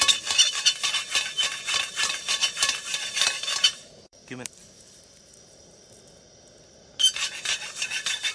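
Dry whole spices (black peppercorns, cardamom pods, cloves, star anise) rattling and skittering over a wide stainless steel pan for about four seconds. After a pause, a second burst of dry rattling near the end as cumin seeds go into the pan.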